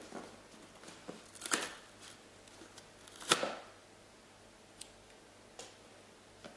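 Hands pulling and tearing at the sealing strip on a cardboard gift box: scattered rustles, scrapes and clicks of paper and cardboard, the loudest about one and a half seconds in and just under three and a half seconds in.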